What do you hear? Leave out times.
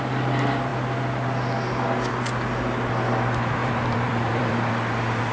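A car drives over the level crossing.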